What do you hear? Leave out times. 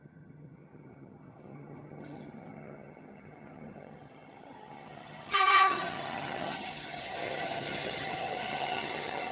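Two coupled Z 20500 double-deck electric multiple units approaching and passing through the station.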